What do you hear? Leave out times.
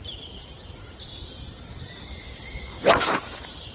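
A 5 iron striking a golf ball on the fairway.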